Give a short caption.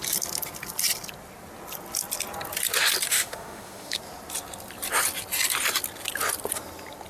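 Chocolate being bitten and chewed close to the microphone: irregular bursts of crunching that come in several clusters.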